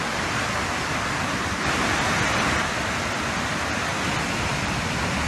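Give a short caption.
Waterfall's falling water making a steady, even rushing noise.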